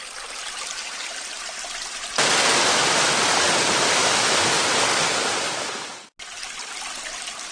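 Geyser erupting: faint water sound from the hot pool, then about two and a half seconds in a sudden loud rush of spraying water that lasts about four seconds and fades away. After a brief break, faint water sound again.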